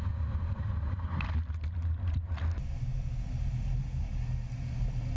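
Loud, deep rumbling surge of seawater flooding into the ferry as it is scuttled, with some crackling in the first half; the sound changes abruptly about halfway through.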